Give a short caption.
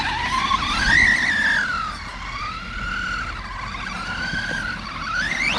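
Brushless electric motor of a Redcat Camo TT Pro RC trophy truck on a 3S LiPo, whining up and down in pitch in repeated bursts of throttle as it accelerates and slows, with its tyres scrabbling over loose dirt.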